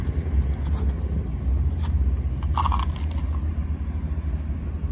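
Stray cat crunching dry kibble, a few crisp crunches about two to three seconds in, over a steady low rumble.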